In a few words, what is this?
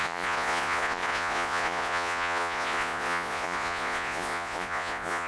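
applause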